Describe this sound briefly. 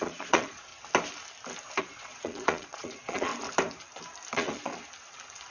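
Tomato-puree masala with peas and chopped capsicum sizzling in a kadhai.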